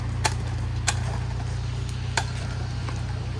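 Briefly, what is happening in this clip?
Knife chopping fruit on a cutting board.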